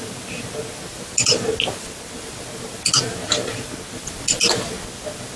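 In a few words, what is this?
clicks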